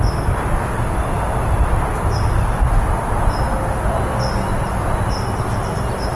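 A small bird chirping outdoors: short high chirps at irregular intervals, roughly one to two a second, over a steady background hiss. A soft low rustle at the start as someone settles onto a yoga mat.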